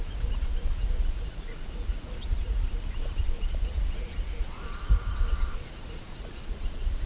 Wondo Genet, Sidama, Éthiopie - marécages écho
wetlands near Wondo Genet
9 December 2011, 08:56